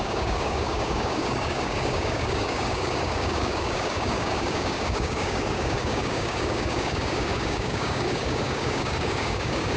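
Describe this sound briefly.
Small Gulf surf waves washing steadily onto a sandy beach, a continuous hiss with a low rumble underneath.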